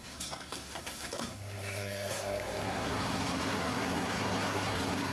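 Vintage Mistral exhaust fan switched on with a sharp click about a second in; its electric motor spins up with a rising whine, then settles into a steady hum while the rush of air keeps growing louder.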